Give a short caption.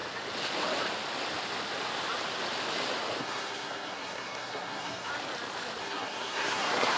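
Small Black Sea waves washing onto a sandy shore in the shallows.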